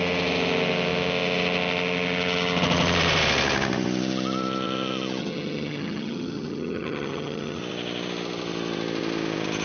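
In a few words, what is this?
motorcycle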